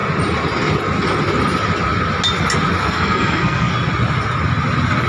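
Two quick metallic clinks about two seconds in, serving utensils against a large aluminium cooking pot, over the steady rumble of road traffic.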